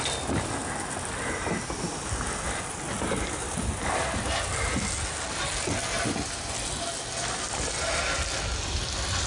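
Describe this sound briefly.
Water spraying steadily from a garden hose spray nozzle, spattering on a metal outdoor gas stove as it is washed down.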